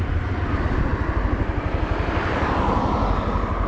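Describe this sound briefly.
Motorcycle engine running while riding, heard from on the bike, with wind noise over the microphone.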